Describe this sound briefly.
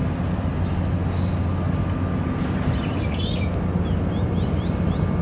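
Steady low hum of distant machinery, unchanging in loudness.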